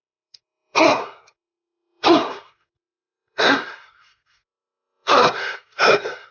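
A person's short, sharp gasping breaths, six of them about a second or so apart, each voiced and dying away quickly, with silence between.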